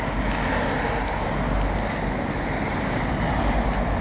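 Wind on the microphone: a steady low rumble and hiss.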